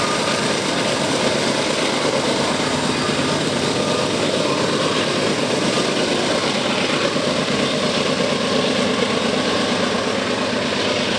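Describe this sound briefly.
Heavy Canadian Pacific freight train passing close.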